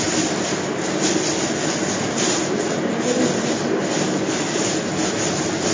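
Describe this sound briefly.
Steady hum of a running ceiling fan.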